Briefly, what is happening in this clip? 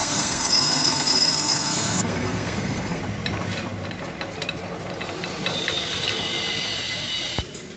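Crankshaft grinding machine's wheel grinding an Alto 1000cc crankshaft journal under coolant spray.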